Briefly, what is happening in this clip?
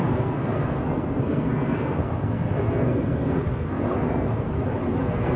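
Jet engine roar from Dassault Rafale fighters flying overhead.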